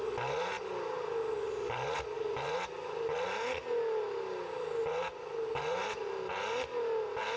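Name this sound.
car engine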